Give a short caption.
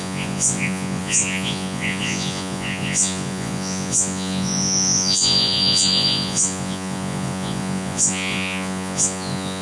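Bird calls.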